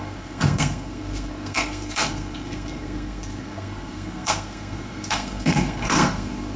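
Florist's scissors snipping flower stems: about eight sharp metallic clicks in irregular pairs, the last two the loudest and heaviest.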